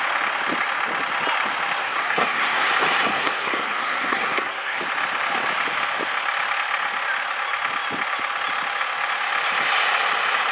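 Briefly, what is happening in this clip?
Tractor engine idling steadily, a constant hum over a steady hiss.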